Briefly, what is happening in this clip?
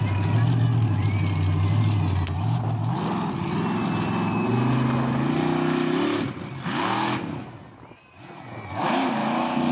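Monster truck's Hemi V8 engine running steadily.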